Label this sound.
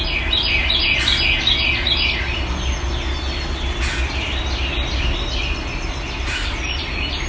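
dam spillway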